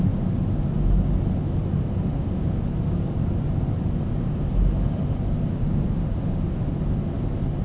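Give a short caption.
Steady background hum and hiss with no distinct events.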